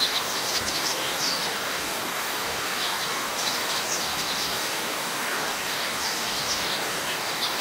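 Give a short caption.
American goldfinch singing faintly: runs of quick, high twittering notes with short pauses between them, over a steady background hiss.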